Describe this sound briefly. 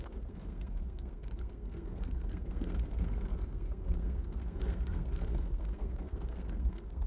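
Jeep Wrangler driving slowly on a gravel road, heard from inside the cab: a steady low rumble of engine and tyres on gravel, with small rattles and knocks throughout.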